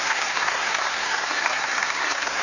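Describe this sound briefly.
Large audience applauding steadily.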